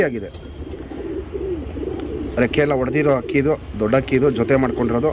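Domestic pigeons cooing, a run of low, warbling coos mostly in the second half, with a man's voice mixed in.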